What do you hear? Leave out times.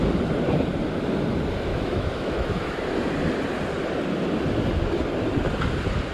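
Ocean surf washing and churning over rock ledges, with wind buffeting the microphone in a steady low rumble.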